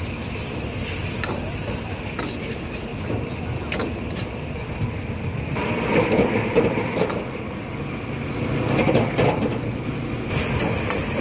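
Busy street ambience: steady traffic noise and background chatter, with scattered clinks and knocks, busiest in the middle.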